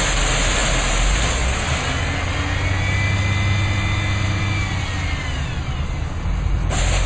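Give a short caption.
Cotton module truck's engine running under a heavy wash of wind noise.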